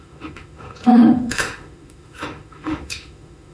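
Small clicks and crunches of people chewing thin snack sticks, with one brief voiced murmur a little over half a second in. Near the end comes a rustle, as of a plastic snack wrapper being handled.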